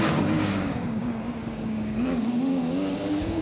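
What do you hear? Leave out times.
Rally cars passing one after another, their engines revving up and falling away repeatedly with gear changes and throttle lifts.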